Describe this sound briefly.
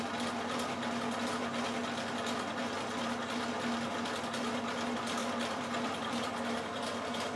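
Planetary mixer running, its motor and gearbox giving a steady hum over a fast rattle as the wire whisk turns in the stainless steel bowl of mixture.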